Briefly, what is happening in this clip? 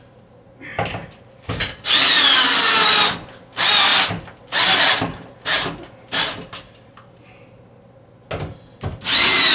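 Cordless drill with a half-inch socket driving the TV wall mount's lag bolts into the wall. It runs in three long pulls and many short bursts, and its motor pitch falls during each long pull as the bolt draws tight under load.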